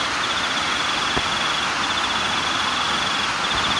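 A night insect's high, pulsing trill in bursts about a second and a half long, repeating every two seconds or so, over a steady hiss. One short sharp tick about one and a half seconds in.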